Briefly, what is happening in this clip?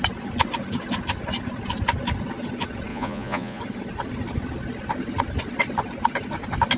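Knife chopping fresh coriander leaves on a cutting board.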